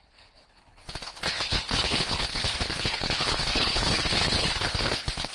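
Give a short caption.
Small ground firework fountain spraying sparks.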